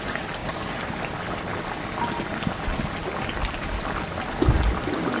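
Thick mutton curry bubbling and sizzling in a metal wok, a steady crackle of small pops and spits. A low thump comes about five seconds in.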